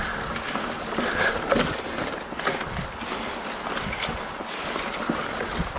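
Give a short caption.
Specialized Rockhopper mountain bike riding over a dirt trail: steady rolling and rattling noise with scattered knocks and clicks from bumps, and wind on the microphone.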